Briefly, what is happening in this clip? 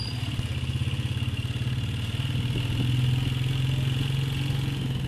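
Small motorcycle engine running steadily while riding at low speed.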